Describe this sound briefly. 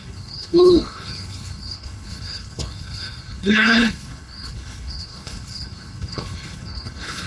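Crickets chirping steadily in the background, with a woman's short falling vocal sounds now and then as she exercises on the steps.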